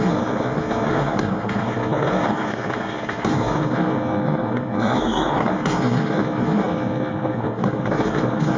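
New Year's street fireworks and firecrackers crackling densely without a break, with several sharp bangs standing out, the loudest about three seconds in, and a brief falling whistle a little past halfway.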